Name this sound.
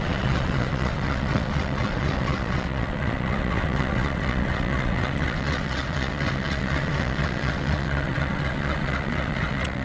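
diesel locomotive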